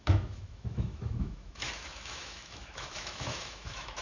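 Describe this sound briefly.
Painting materials being handled on a table.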